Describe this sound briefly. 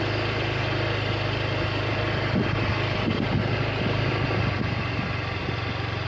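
A steady low mechanical hum, like a machine or engine running at idle.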